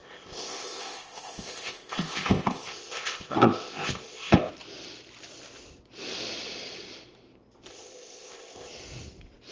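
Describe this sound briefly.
Hardwood floorboards being laid by hand: scattered sharp knocks as boards are set down and tapped into place, with scraping and rustling between.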